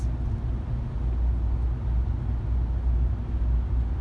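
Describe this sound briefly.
Road and engine noise heard inside a moving car's cabin in freeway traffic: a steady low rumble.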